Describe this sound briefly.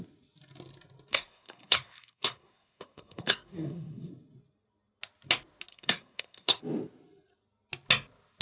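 Small magnetic balls clicking and snapping together, often in quick clusters of clicks, with a few short stretches of scraping as they are rolled or pushed into place.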